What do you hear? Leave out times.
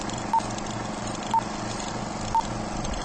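Old-film countdown leader effect.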